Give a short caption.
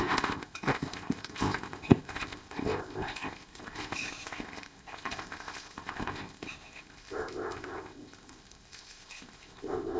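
Horse's hooves clip-clopping on a paved road as it pulls a wooden cart, a run of quick knocks.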